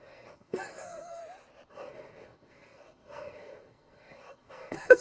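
A small puppy sniffing and snuffling close into a microphone in a run of soft breathy puffs, then people laughing in quick loud bursts near the end.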